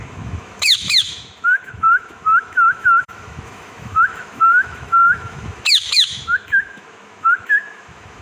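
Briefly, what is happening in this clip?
Rose-ringed (Indian ringneck) parakeet calling.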